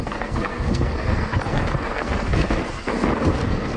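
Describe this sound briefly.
Wind rumbling on an action camera's microphone during a mountain-bike descent, mixed with the clatter of the tyres and bike over a stony trail.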